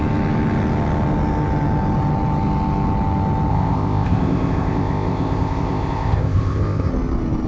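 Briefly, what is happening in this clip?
Honda ADV 150 scooter's single-cylinder engine running flat out at high, near-steady revs, its note creeping slowly upward.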